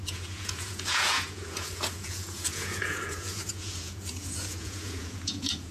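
Steel feeler gauge blades clicking and scraping as they are fanned out and slid into a piston ring's end gap to measure it: a few light clicks, one short scrape about a second in, and more clicks near the end. A low steady hum sits underneath.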